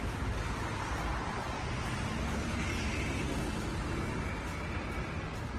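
Road traffic on a bridge roadway: cars passing with steady tyre and engine noise under a heavy low rumble, with a brief louder peak near the end.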